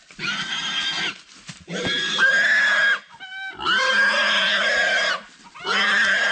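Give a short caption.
A large pig squealing in about six long, loud screams one after another while it is being hauled and dragged by hand.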